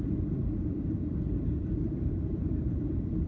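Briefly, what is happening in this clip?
Steady low rumble of a Boeing 737-800 airliner heard from inside the passenger cabin: engine and airflow noise that does not change.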